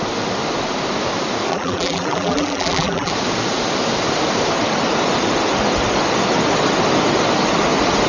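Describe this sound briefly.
Steady rush of water from a cascading mountain stream.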